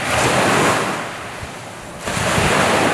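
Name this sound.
waves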